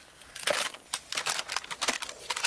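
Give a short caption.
Protective plastic film being peeled slowly off an acrylic sheet, crackling and crinkling in quick irregular bursts as it lifts away.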